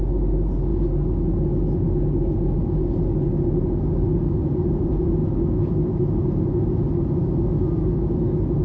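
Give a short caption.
Steady in-cabin drone of a Boeing 737-800 in flight: its CFM56 turbofan engines and the airflow past the fuselage make a constant low rumble and hum.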